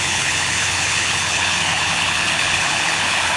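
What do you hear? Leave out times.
Cummins diesel engine of a Doosan 1500 CFM portable air compressor running steadily.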